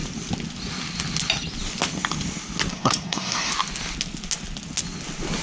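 About a dozen irregular sharp clicks and light knocks, spread unevenly, over a faint steady low hum.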